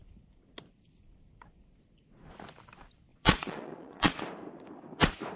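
Three shotgun shots in quick succession, under a second apart and then about a second apart, each with a short echoing tail.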